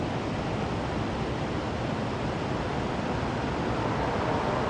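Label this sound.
ambient noise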